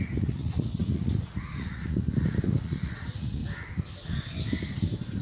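Whiteboard duster scrubbing the board in quick back-and-forth strokes as the writing is wiped off, with repeated bird calls behind it from about one and a half seconds in.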